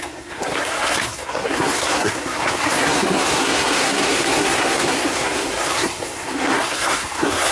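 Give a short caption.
Small waves washing in and lapping against rocks and gravelly sand at the shoreline.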